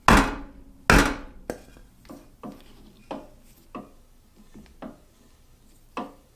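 Mallet knocking a wood block upward against a drill press chuck twice, seating the chuck's arbor in the spindle. After that come fainter, irregular clicks and taps while the chuck is handled.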